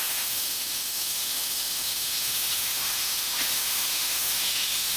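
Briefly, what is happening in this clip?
Pieces of fish rubbed with turmeric and chilli frying in hot oil in a wok: a loud, steady sizzle.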